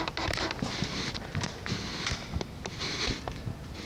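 Footsteps on a concrete workshop floor, about two steps a second, each a sharp tap with some scuffing between them.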